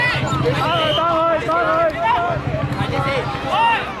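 Young children's voices calling and chattering, several at once and high-pitched, with adult voices around them.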